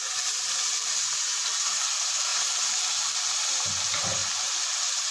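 Cooked minced meat (keema) and sliced onions sizzling steadily in hot ghee, just after the keema has been tipped into the pan. A brief low bump about four seconds in.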